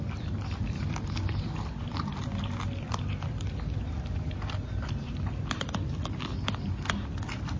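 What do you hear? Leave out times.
Several cats crunching dry kibble from a metal tray, with many small sharp clicks.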